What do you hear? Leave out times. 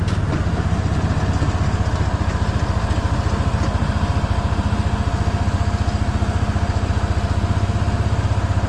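Four-wheeler engine running steadily while driving over rough field ground.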